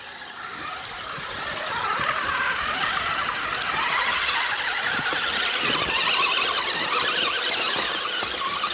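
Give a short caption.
Electric motors and geartrains of 1/10-scale RC crawler trucks whining unevenly as the trucks climb over rocks and through shallow creek water, rising and falling with the throttle.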